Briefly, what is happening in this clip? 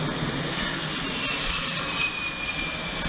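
F/A-18 Super Hornet turbofan jet engines running close by: a steady loud roar with a high whine whose tones slowly drift up and down.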